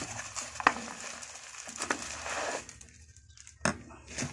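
Plastic bubble wrap crinkling and rustling as it is pulled and torn off a parcel for about three seconds, then a single sharp click a little before the end.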